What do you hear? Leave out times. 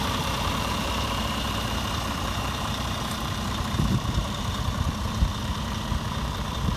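Scania G450 Euro 6 tractor unit's 13-litre straight-six diesel idling steadily, with a few brief thumps.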